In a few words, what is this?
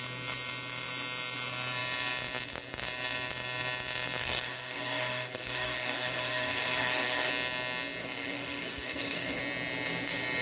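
TIG welder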